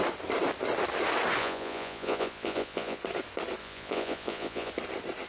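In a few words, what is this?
pencil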